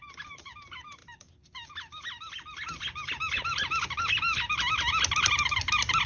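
Rubber squeaky toy squeaking over and over as a dog presses down on it. The short squeaks rise and fall in pitch, stop briefly about a second in, then come faster and louder toward the end.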